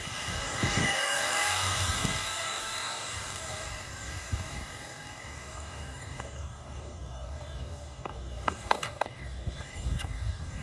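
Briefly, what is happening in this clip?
Small E129 radio-controlled helicopter's electric motor and rotor whining.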